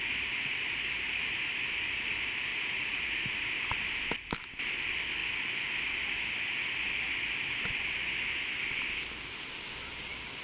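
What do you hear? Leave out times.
Steady rushing of a wide, low waterfall pouring over a rock ledge across a river.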